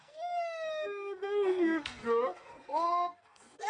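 A young child's drawn-out vocal sounds, not words: a long high held "aaah", then a lower one sliding slowly down, then a couple of short rising calls.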